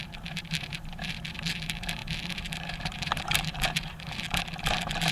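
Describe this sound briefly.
Off-road motorbike engine running steadily as the bike rides a narrow dirt track, with many sharp clicks and knocks from the track and brush.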